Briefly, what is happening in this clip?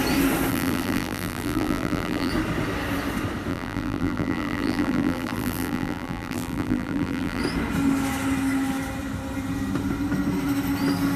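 Level-crossing warning bells ringing steadily while a bilevel commuter train approaches.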